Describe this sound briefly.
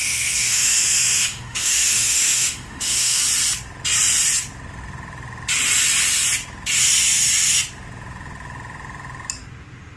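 Airbrush spraying white cocoa butter, fed by a compressor set at 50 psi.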